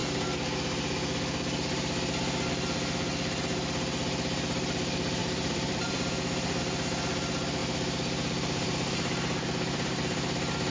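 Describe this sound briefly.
Rotary veneer peeling machine running steadily while it peels a log, a continuous even machine drone with a steady hum.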